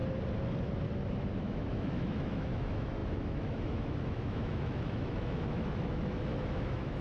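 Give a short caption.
Heavy wind rush over the camera microphone on a Kawasaki sport bike cruising at highway speed, with the engine's hum faintly underneath, its pitch drifting slowly up and down.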